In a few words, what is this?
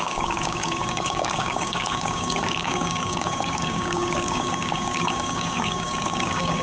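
water pouring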